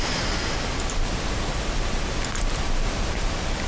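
A few faint computer mouse clicks over low, steady room hiss.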